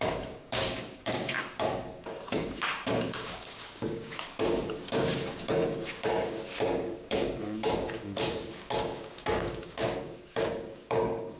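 Steady rhythm of hand-tool blows striking timber, about two a second, each with a short ringing tail.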